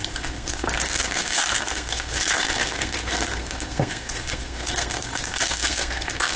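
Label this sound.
card pack wrapper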